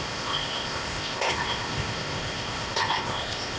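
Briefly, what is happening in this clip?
Garlic cloves frying in hot oil in a US military mess kit pan over a wood fire.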